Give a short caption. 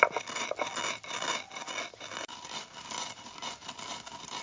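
Cooled dry-roasted rice grains being ground to a fine powder.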